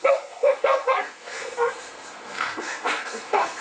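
A person imitating a chicken: a string of short, clucking calls, several in quick succession in the first two seconds and a few more near the end.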